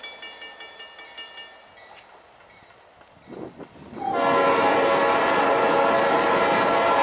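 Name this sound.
train horn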